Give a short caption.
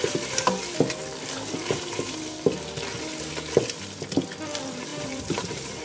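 Chopped scallions, garlic and parsley being stirred into a dark roux with sweating onions, celery and bell pepper in a pot: a low steady sizzle with irregular scrapes and knocks from the stirring.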